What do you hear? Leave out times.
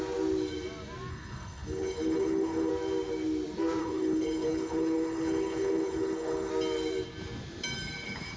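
Steam locomotive whistle blowing two long chime blasts.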